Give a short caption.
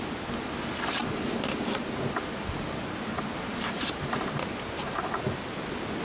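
Magic.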